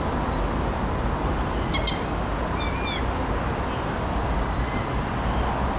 Dubelohstraße, Paderborn, Deutschland - Fischteiche ueber Wasser
Mayor Franz-Georg
when you imagined
this place
over a hundred years ago
as the favourite walk
of the people
and the adornment
of the town
did you forehear
the noise of the cars
and the trains
even deep down
in the lake?
What are the swans
the geese and the ducks
dreaming about?
What were you doing
up there in the elm
and what did you hear
when you fell?
Can you hear me?